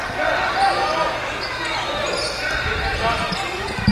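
Game sound from a basketball court in a large hall: faint, echoing voices of players and onlookers, with a basketball bouncing on the hardwood floor.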